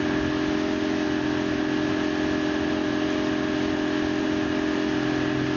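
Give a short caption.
Motorboat engine running at a steady towing speed, a constant drone with a hiss of water and wind.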